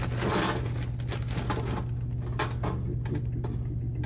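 Frozen pizza rolls tumbling out of a crinkling plastic bag and clicking against a metal baking sheet as they are spread out by hand, in irregular rustles and short sharp clicks. A steady low hum runs underneath.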